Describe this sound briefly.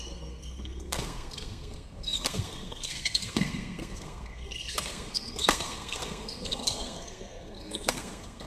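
Badminton rally in a sports hall: rackets striking the shuttlecock in sharp, irregular cracks and players' shoes squeaking on the wooden court floor.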